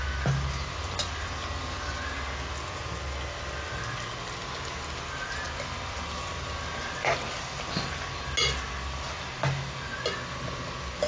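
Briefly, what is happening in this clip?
A metal ladle stirring fish pieces in a pot of frying masala.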